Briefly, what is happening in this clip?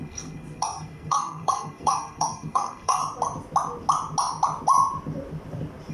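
African grey parrot vocalising: scattered short chirps and clicks.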